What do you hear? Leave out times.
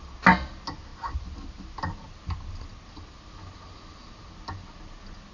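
A hand tool clicking and knocking against metal while working on bolts at the engine's belt pulleys: irregular sharp clicks, some in quick clusters.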